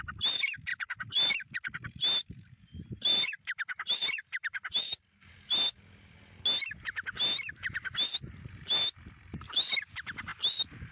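Grey francolin calling loudly: runs of quick clicking notes between high, shrill calls repeated about once a second, with a brief pause midway.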